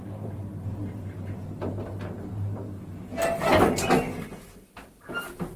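Elevator running with a steady low hum, then about three and a half seconds in a loud rattling clatter of its sliding doors, with a shorter clatter a second and a half later. The hum dies away after the first clatter.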